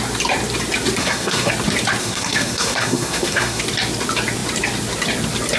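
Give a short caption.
Great Dane licking ice cream.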